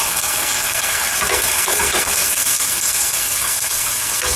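Food deep-frying in hot oil: a steady, high sizzling hiss, with a few light knocks about one and a half, two and four and a half seconds in.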